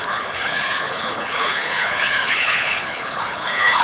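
Several people's voices chattering and calling out over one another, with the footsteps of a group jogging on grass.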